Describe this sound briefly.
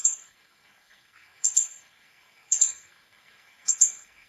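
Computer mouse clicking, faint.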